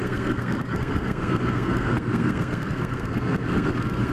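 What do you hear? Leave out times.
Honda CG 150 Fan's single-cylinder four-stroke engine running steadily at highway cruising speed, with constant wind rush over the microphone.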